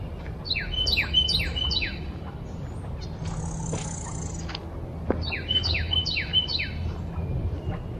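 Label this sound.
songbird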